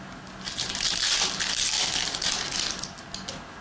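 A trading-card pack's wrapper being torn open and crinkled as the cards are pulled out. It starts about a second in, is loudest over the next second, and dies away before the end.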